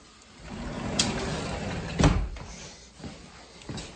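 A house door open onto the outside, outdoor background noise coming in, then the door shutting with a single heavy thump a little over two seconds in.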